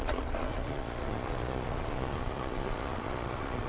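John Deere 7810's six-cylinder diesel engine running steadily, heard from inside the cab.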